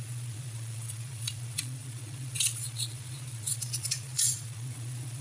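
Small metal clicks of a disassembled Maker utility knife's metal frame plates and parts being handled and pulled apart: a handful of sharp clicks, the loudest about two and four seconds in, over a steady low hum.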